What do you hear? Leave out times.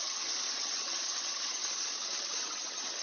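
Ultrasonic cleaning machine running.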